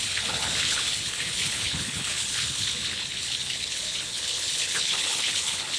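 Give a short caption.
A thick stream of water pouring and splashing steadily as a freshly cast concrete roof slab is water-cured.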